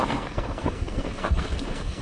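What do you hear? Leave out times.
Mountain bike descending a rocky, rutted trail: tyres and frame rattling over stones in frequent short knocks, with wind rumble on the camera microphone.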